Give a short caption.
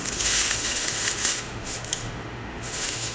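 Aluminium foil crinkling and crackling as it is handled and peeled back off a large metal food tray, in irregular bursts with a few sharp clicks.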